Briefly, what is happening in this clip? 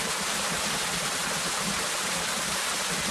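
Small waterfall.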